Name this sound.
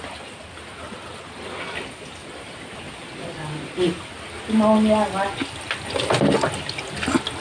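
running water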